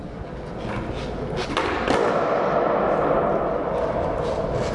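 Skateboard wheels rolling on a smooth concrete floor, growing louder about a second in and then running steadily. Sharp knocks of the board come about two seconds in, the loudest, and again near the end.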